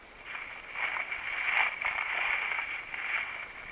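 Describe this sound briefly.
Footsteps crunching and scuffing on rocky, gravelly ground.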